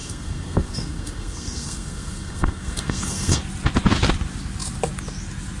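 Sharp clicks and taps of cardboard being handled by macaques, loudest about two and a half seconds in, then a quick cluster around four seconds. A few faint high chirps sound in the background.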